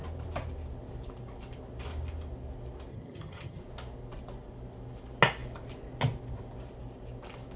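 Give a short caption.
Light clicking and tapping from hands handling things at a desk, over a low steady hum.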